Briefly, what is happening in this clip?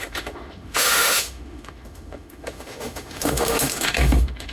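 Cordless impact driver with a socket spinning off the 10 mm nuts that hold the carburetor to a small mower engine.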